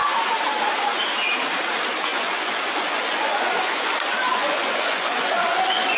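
Outdoor ambience dominated by a steady high-pitched insect drone, with faint distant voices and a single sharp click about three and a half seconds in.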